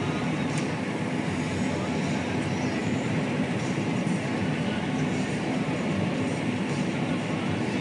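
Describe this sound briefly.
Combine harvester running steadily under load while harvesting, heard from the machine: a constant mechanical drone and hum with faint light rattling.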